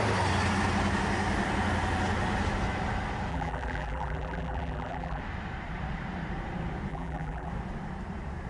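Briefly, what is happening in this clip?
A train passing by.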